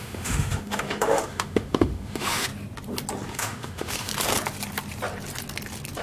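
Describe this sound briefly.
Trading-card pack wrapper crinkling and tearing open, with cards handled by hand.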